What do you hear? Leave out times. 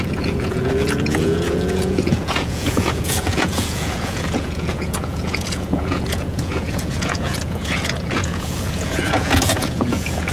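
Eating sounds inside a car: scattered clicks and rustles of takeout containers and plastic utensils over a steady low hum in the cabin.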